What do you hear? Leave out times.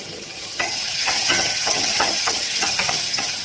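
Chopped onions and garlic sizzling in hot oil in a stainless steel kadai with fried urad dal, a wooden spatula stirring and scraping them around the pan.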